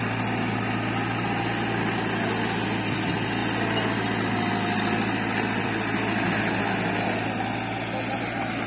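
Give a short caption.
Backhoe loader's diesel engine running hard as the machine pushes earth with its lowered front bucket, grading a dirt road.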